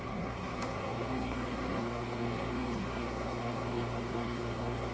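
Portable gasoline generator engine running steadily. A faint click comes just before a second in, and the engine note then changes and settles as a 1500 W space heater is put on one leg of the generator, an unbalanced load.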